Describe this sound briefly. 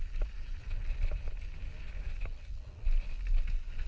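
Mountain bike ridden fast down a gravel downhill trail.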